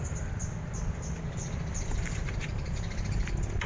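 An insect chirping in short high pulses a few times a second, with light clicks and ticks of bonsai wire being wound around adenium branches, one sharper click near the end.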